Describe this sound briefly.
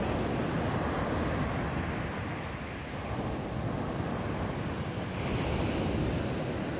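Rough surf left by a passing typhoon, breaking on a sandy beach and nearby rocks.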